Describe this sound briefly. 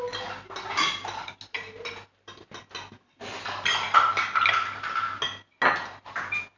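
Spoons and forks clinking and scraping against ceramic plates and bowls while people eat, in irregular clinks throughout.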